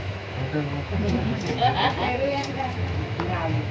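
Fish grilling in a wire basket over charcoal, with a faint sizzle and a few light crackles. Short stretches of people talking come through it, about two seconds in and again near the end.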